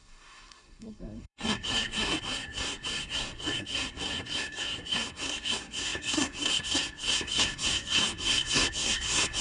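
A hand saw cutting through wood with quick, even back-and-forth strokes, starting about a second in after a short quiet stretch.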